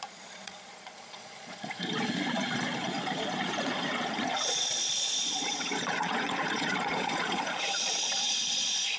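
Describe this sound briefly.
Scuba breathing through a regulator, heard underwater.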